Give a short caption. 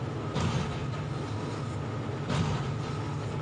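Heavy diesel machinery running steadily.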